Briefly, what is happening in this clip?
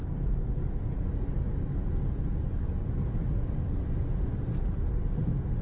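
Steady road noise inside a car's cabin cruising at about 110 km/h: an even low rumble of tyres, engine and wind with no change in pace.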